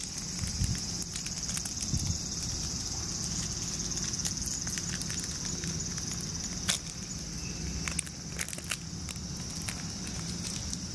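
Steady high drone of summer cicadas, with dry leaves crackling and snapping close by and a sharper snap about six and a half seconds in, over a low steady rumble.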